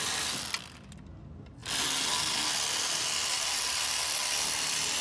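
Cordless power tool with a socket spinning on the water pump bolts. It runs for under a second, stops for about a second, then starts again and runs steadily.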